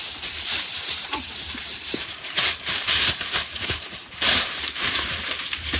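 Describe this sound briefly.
Aluminium foil crinkling and crackling as it is crumpled and pressed around a clay tandoor oven.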